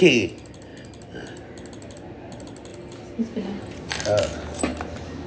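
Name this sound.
room tone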